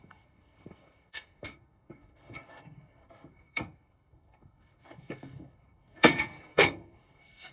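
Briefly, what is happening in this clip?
Irregular clicks, clinks and knocks of parts being handled and fitted on a wooden sawbuck with steel posts, such as a pin and chain and a steel pipe set on the wooden top rail.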